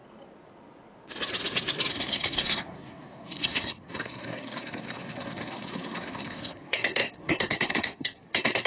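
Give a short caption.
Workshop sounds from building a trumpet.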